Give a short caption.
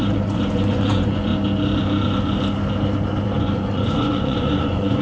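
Hoover 0307 washing machine running: its electric motor gives a steady hum while the pulsator churns the soapy water in the tub.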